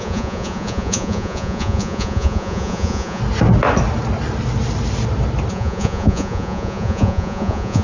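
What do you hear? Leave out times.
Small metal parts of a press pump's air motor clicking and tapping as they are handled and fitted together.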